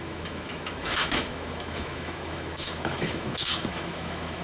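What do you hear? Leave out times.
Bottles, jars and containers being taken from a refrigerator's shelves and handled: a run of sharp clicks and clatters.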